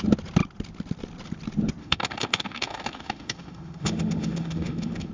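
Hands pressing and rubbing freshly glued sandpaper onto a cast-iron disc sander's platen and handling the machine's metal guard: scattered taps, clicks and knocks with a stretch of rubbing in the middle. A low steady hum comes in about three and a half seconds in.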